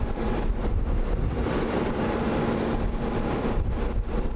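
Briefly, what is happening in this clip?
Diesel engine of a digger derrick truck running steadily to power the Terex Telelect Commander 6000's hydraulics as the boom is worked, with a steady hum over a low rumble.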